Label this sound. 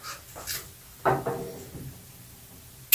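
pin nailer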